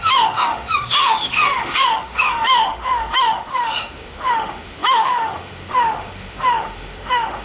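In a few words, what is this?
gull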